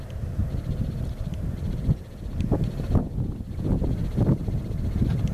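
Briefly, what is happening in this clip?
Low, uneven rumble of wind on the microphone, with faint voices now and then.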